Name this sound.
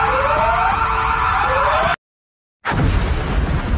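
alarm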